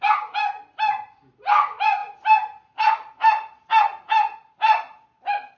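A dog barking rapidly and excitedly, a quick string of high, sharp barks at about three a second.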